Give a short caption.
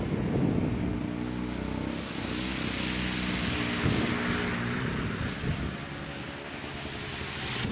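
Small petrol engine of a walk-behind snowblower running steadily. Cars pass on the wet street several times, each a rising and falling hiss.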